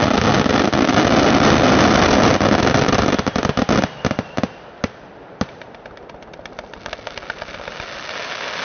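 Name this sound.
fireworks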